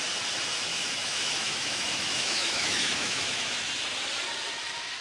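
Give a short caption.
Jet noise from an F-35B Lightning II running in short-takeoff/vertical-landing mode: its F135 turbofan gives a dense rush with a whining tone that glides up in pitch.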